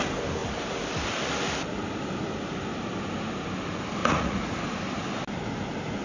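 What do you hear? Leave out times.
Steady rush of a waterfall and river.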